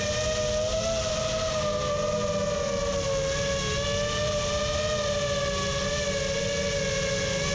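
Quadcopter racing drone's brushless motors and propellers whining steadily, heard from the drone's own onboard camera, the pitch drifting slightly up and down over a low wind rumble.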